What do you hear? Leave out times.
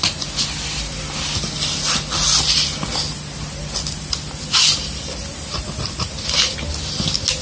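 Precision craft knife cutting through paper: faint, scattered scratchy strokes and light ticks as the blade drags along and pops through the sheet.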